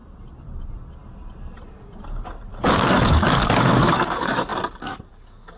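A sudden loud crash of snow and debris thrown by a skidding semi-trailer truck striking the dashcam car's windshield, two and a half seconds in, lasting about a second and a half before it dies away under low road rumble. Near the end comes a short steady beep.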